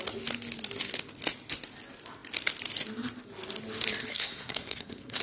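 Irregular crinkling and crackling close to the microphone, many small clicks in quick uneven succession, like plastic or paper being handled.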